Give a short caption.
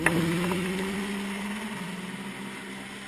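Rally car engines revving hard through a gravel corner, the pitch rising and dropping again and again with gear changes and throttle lifts, mixed with several sharp cracks.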